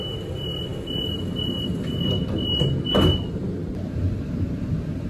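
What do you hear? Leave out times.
Sydney Trains Waratah door-closing warning.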